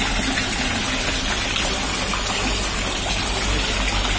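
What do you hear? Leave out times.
Fountain water pouring and splashing steadily into an indoor koi pond, over a low steady hum.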